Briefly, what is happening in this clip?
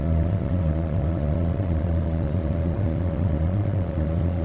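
Boeing 787's turbofan engines running at climb power, heard from inside the cabin: a steady rushing noise with a constant hum.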